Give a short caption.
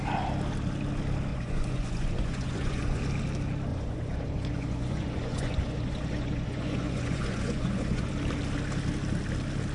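Boat motor running steadily at slow trolling speed: a constant low hum under water wash and wind on the microphone, with a few brief louder bumps.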